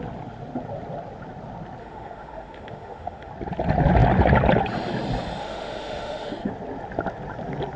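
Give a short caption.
Scuba divers breathing through their regulators underwater: four loud bursts of exhaled bubbles.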